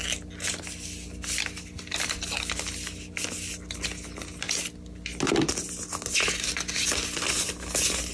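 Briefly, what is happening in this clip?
Paper and cardboard packaging being handled: rustling and sliding of paper inserts and the box's inner tray.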